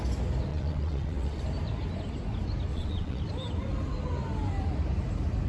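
Outdoor city street noise: a steady low rumble of traffic, with faint short chirps above it.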